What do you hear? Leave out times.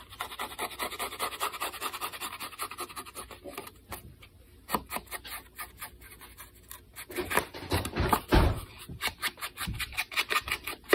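Foam ink blending tool rubbed on an ink pad and swept along the edges of a paper card, making a run of short, soft scratchy strokes.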